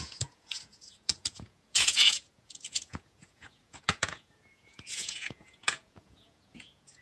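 Round paper sanding discs being handled and laid on a workbench: irregular light clicks and taps of the stiff paper, with two brief louder scuffing rushes about one and a half and four and a half seconds in.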